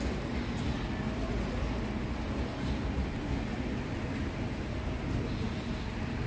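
Steady city street ambience, mostly a low rumble of traffic, with no distinct events standing out.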